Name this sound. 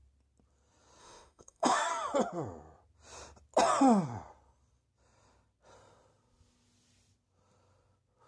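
cough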